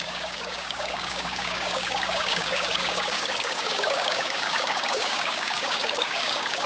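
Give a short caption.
Water fountain splashing and pouring in a steady, dense rush.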